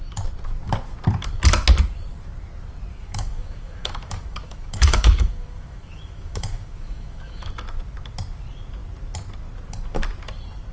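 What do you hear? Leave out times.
Computer keyboard keys pressed in an irregular run of separate clicks, some taps heavier than others.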